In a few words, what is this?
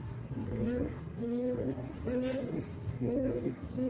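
pigeon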